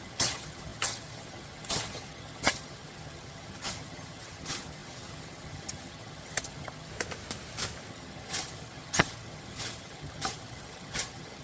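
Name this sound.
knocking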